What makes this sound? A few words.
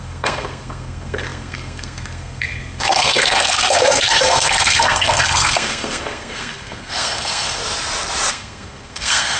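sandblaster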